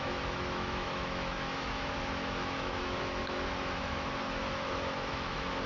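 Steady mechanical hum over an even hiss, holding several constant tones at one level throughout, with a single small tick about halfway.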